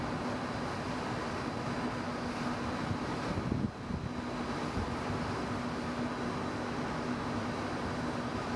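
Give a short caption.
A steady mechanical hum with a constant low drone runs throughout.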